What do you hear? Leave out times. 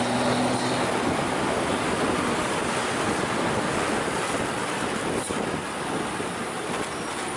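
Vehicle on the move: steady engine and road noise.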